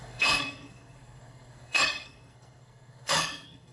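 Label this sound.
hammer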